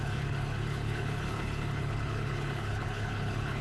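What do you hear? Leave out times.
Polaris Ranger UTV engine running steadily as the machine drives over snow, heard from inside the cab.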